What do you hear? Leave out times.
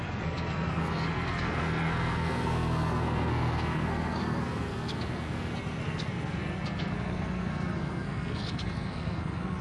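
Road traffic.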